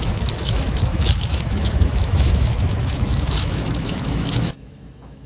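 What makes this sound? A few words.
rushing noise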